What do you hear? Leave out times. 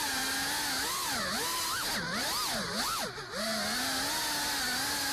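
FPV quadcopter's brushless motors and propellers whining, the pitch rising and falling with throttle as it manoeuvres.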